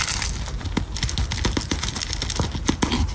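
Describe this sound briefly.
Small granules of potting soil trickling from a plastic soil scoop into a small ceramic pot, a faint patter of many small irregular ticks.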